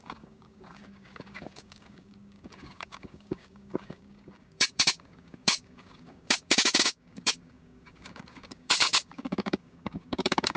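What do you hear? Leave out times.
Short, loud hissing blasts from a compressed-air blow gun forced between a plastic measuring jug and the cured resin casting around it, to break the jug free.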